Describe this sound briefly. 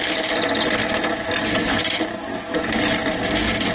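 Tetras ultralight aircraft's engine and propeller running steadily in flight, heard from a camera mounted on the airframe.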